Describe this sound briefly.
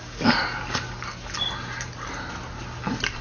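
A person chewing a soft chicken-and-spaghetti casserole close to the microphone: scattered wet mouth clicks and smacks.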